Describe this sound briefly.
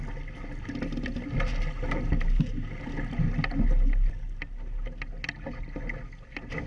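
Water rushing and slapping along the hull of a Phantom sailing dinghy under way in choppy water, with irregular splashes and knocks, and gusting wind buffeting the boat-mounted camera's microphone with a deep rumble.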